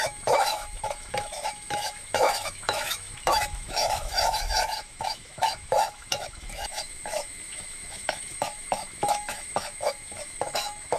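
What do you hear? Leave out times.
A spoon stirring and scraping dry spice powders around a metal wok while they roast.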